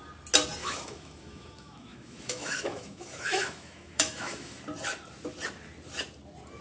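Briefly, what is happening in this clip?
Metal spatula scraping and clinking against a metal kadai while stirring chicken and potato pieces in a thick masala.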